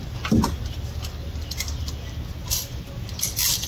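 A few light metallic clicks and a knock from a socket and wrench being fitted and worked on the bushing nut of a coolant temperature sender in an LS engine's cylinder head. The loudest click comes about half a second in, and a few more come near the end.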